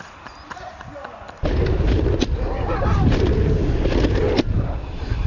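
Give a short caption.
Wind buffeting the camera microphone and rumble from a mountain bike riding fast over a dirt trail, loud and unsteady.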